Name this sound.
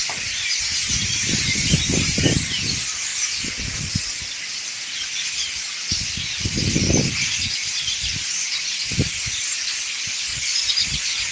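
starling flock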